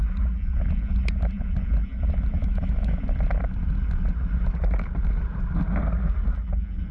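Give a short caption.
Wind buffeting a seatpost-mounted GoPro on a mountain bike riding down a gravel flow trail, over the rush of tyres rolling on gravel, with scattered clicks and rattles from the bike.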